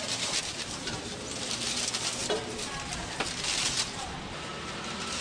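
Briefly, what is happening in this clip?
Thin plastic bags rustling and crinkling as gloved hands slip wrapped spring rolls into them and pack them into paper bags, louder in a couple of short spells, over steady shop background noise.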